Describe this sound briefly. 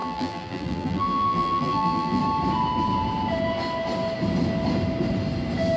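Freight train of flat and container wagons rolling past at close range, a steady rumble of wheels on rail.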